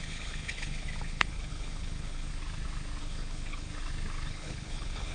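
Bass boat under way at low speed, a steady low rumble from its motor and the moving air, with a few faint bird chirps and one sharp click about a second in.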